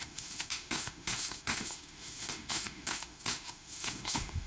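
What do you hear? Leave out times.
A deck of cards shuffled by hand.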